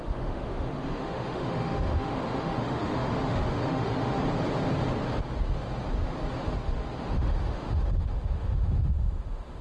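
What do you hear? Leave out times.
Wind buffeting the microphone over the rush of the sea along a ship's side, in uneven gusts with a heavy low rumble.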